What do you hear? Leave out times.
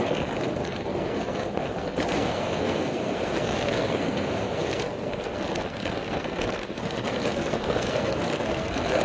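Motorcycle riding along, heard from a camera mounted on the bike: steady wind noise on the microphone over the running engine.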